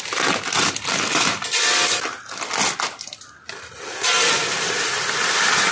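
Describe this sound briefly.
Plastic food packet crinkling as it is handled and cut open.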